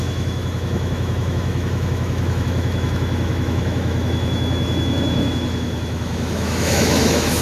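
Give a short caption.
1985 Mustang GT's 5.0-litre V8 running steadily at low cruising speed, heard from the car with road noise.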